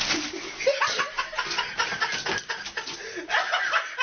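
A person chuckling and snickering, mixed with many short clicks and knocks.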